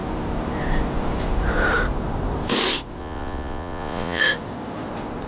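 Someone crying: a few short sniffling, catching breaths, the loudest just before two and a half seconds in and another about four seconds in, over a steady background hiss.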